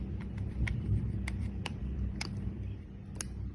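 Fingernails picking and tapping at the back of a new Samsung smartphone, trying to find the edge of its protective plastic film: a scatter of faint, irregular clicks over a low steady hum.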